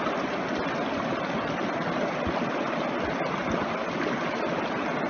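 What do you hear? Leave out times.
Small rocky creek running, a steady rush and babble of water.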